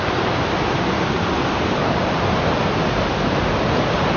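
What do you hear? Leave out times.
Fast mountain river rushing over rapids: a steady, even noise of churning white water.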